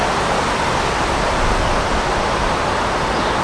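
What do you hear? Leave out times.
Steady outdoor riverside ambience.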